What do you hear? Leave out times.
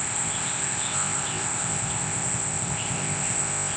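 A steady, high-pitched insect chorus, a fast pulsing trill.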